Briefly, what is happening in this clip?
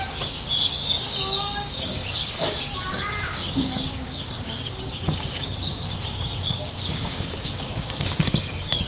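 Birds chirping and calling in quick, high series, with scattered small crackles from a kindling fire of paper and twigs catching.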